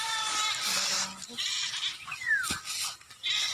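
A goat bleating, a high held bleat in the first second, with a sharp knock a little before three seconds in, likely a hoe striking the soil.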